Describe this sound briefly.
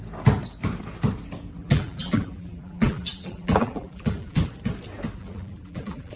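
Irregular knocks and clatter of a plastic foldable push-up board and its cardboard box being handled and unpacked, over a steady low hum.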